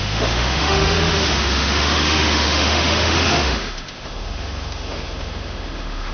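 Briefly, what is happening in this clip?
Jeep Wrangler's engine revving hard, the pitch rising and falling, as its mud tires spin in deep rutted mud and sand, with a loud rushing spray of flung mud.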